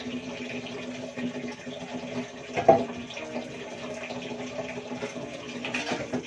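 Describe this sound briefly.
Tap water running steadily into a sink as dishes are washed.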